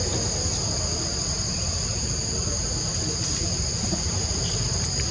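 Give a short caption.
Steady chorus of forest insects: a continuous high buzz on two pitches, over a low rumble.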